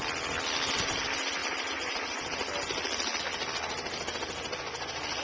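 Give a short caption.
Helicopter hovering, its rotor and engine running steadily with a fast, even flutter.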